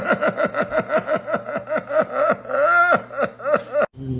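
A person laughing in a rapid, rhythmic run of about four or five falling-pitched bursts a second, cut off suddenly about four seconds in, followed by a short, lower, steadier-pitched sound.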